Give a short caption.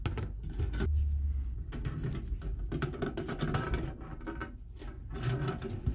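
A rusty tin lunch box being handled: scattered metal taps, knocks and scrapes as it is turned over, set down and its hinged lid opened and closed.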